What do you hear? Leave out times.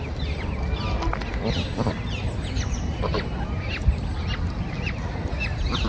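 Mallard ducklings and a gosling peeping.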